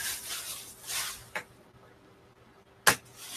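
A bag rustling as braiding bobbins (tama) are taken out of it. The rustling goes for about a second and a half, then stops. A sharp knock comes a little after two and a half seconds in, and the rustling starts again near the end.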